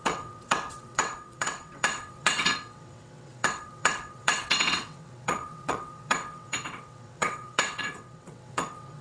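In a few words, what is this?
hammer and anvil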